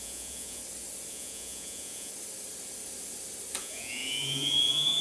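Milltronics VM30 vertical machining center's CAT 40 spindle running with a steady hiss. A click comes about three and a half seconds in, then a rising, louder whine as the spindle speeds up to the 2,500 RPM just called for.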